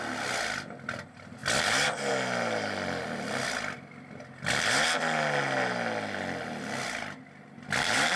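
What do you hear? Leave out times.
BMW F82 M4's twin-turbo straight-six through a Fi Exhaust valvetronic catback and catless downpipe.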